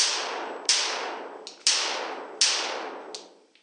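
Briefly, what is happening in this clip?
Handgun fired in quick strings of shots in an indoor range, each shot echoing off the walls as it fades. There are about twenty shots in all.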